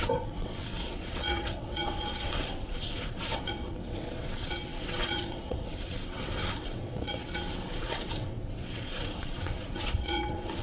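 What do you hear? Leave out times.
Hands kneading minced meat for meatballs in a stainless steel bowl: soft squishing with irregular knocks against the bowl, which rings briefly several times.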